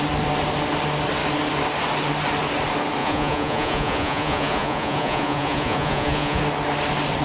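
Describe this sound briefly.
C-2A Greyhound's twin turboprop engines running at high power on the carrier catapult, a loud steady propeller drone over a rushing roar.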